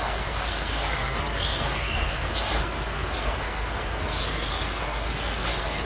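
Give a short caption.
Songbird calling over a steady rush of water.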